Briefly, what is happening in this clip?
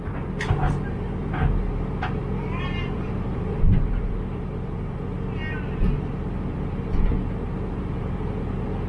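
Diesel railcar's engine running with a steady low rumble, heard from the driver's cab as the train draws into a station and stands at the platform.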